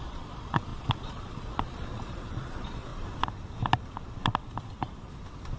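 Bicycle riding noise: a steady rush of wind and road with irregular sharp clicks and rattles from the bike, about two a second.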